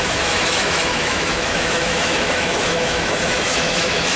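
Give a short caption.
Empty coal hopper cars of a freight train rolling past, a steady loud rumble of steel wheels on rail with a continuous clicking clatter from the wheels and cars.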